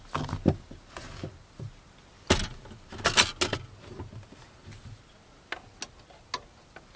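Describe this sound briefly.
Small objects being handled and set down on a wooden crate.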